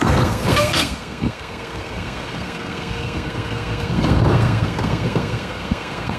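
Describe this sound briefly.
Peterbilt 310 garbage truck's diesel engine running and speeding up in spells as the Heil Formula 5000 rear loader's hydraulics work. Over it come several sharp metal clanks and bangs as the cart tipper lifts a recycling cart and dumps it into the hopper.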